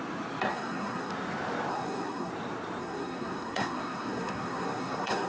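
Three sharp, isolated clicks, about half a second in, about three and a half seconds in and a second and a half later, as the propeller of an 8 hp Mercury four-stroke outboard is turned by hand, over a steady low hiss.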